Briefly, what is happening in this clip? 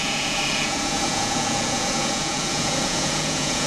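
Hercus CNC lathe running while a carbide insert faces and turns a bar of 2011 aluminium held in an air chuck.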